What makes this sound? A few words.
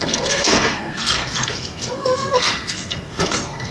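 dove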